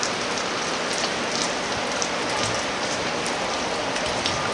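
Steady rain falling, with scattered individual drops ticking close by.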